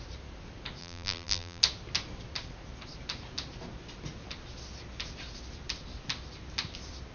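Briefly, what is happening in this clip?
Chalk writing on a chalkboard: a string of short, irregular taps and scratches as the chalk strikes and drags across the board, in clustered runs, over a low steady hum.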